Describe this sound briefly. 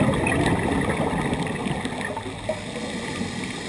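Scuba diver's exhaled breath bubbling out of the regulator, heard underwater through a waterproof camera housing.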